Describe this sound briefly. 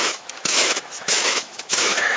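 Footsteps crunching and squelching through wet, slushy snow, one uneven step after another.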